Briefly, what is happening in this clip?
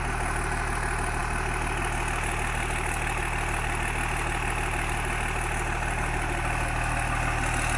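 Military 5-ton truck's diesel engine idling steadily, warming up after a cold start. It is heard first from inside the cab.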